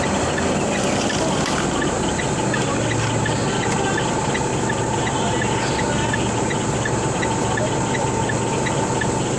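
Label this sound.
insect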